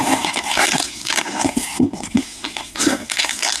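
Trading-card box packaging being handled and opened by hand: irregular crinkling and tearing of wrapper and card stock, with a sharper tap right at the start and again about two seconds in.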